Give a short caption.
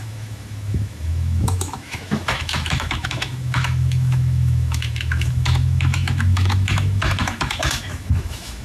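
Typing on a computer keyboard.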